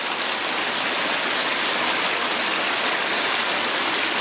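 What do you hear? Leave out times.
Waterfall and stream rushing in a steady, even roar of falling water.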